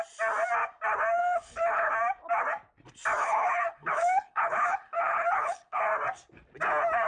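Young beagle barking and baying over and over, about a dozen high, ringing barks in quick succession, at a wild boar head held up in front of it: a hound giving tongue at boar.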